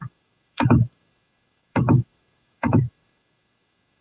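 A few short clicks or taps, roughly one a second, on an otherwise silent line.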